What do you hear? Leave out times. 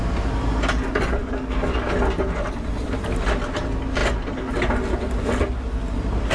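Volvo 140 crawler excavator's diesel engine running steadily while it digs, with irregular clanks and knocks, about eight or ten of them, from the bucket and tracks working in rock and dirt.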